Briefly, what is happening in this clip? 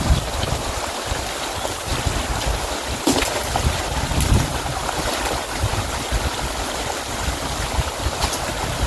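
Water sloshing and splashing around a person wading and pulling sticks out of a beaver dam, with a low wind rumble on the microphone.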